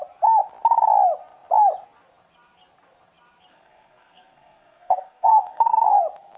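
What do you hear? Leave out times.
Spotted dove cooing in a clear, whistle-like voice, the type Vietnamese keepers call giọng còi.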